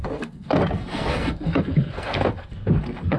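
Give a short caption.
Water slapping and splashing against a small boat's hull in irregular bursts, with knocks and a low rumble.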